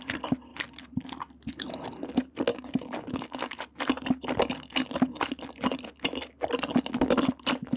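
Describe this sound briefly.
Close-miked chewing of chewy rice cakes in a thick, creamy rose sauce: rapid wet, sticky mouth clicks and smacks.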